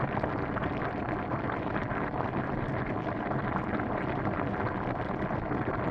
Sound effects > Objects / House appliances
2. forma / shape
This sound has been edited and processed from the original recording.